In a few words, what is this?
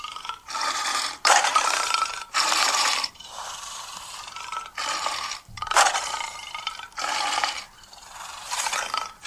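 lion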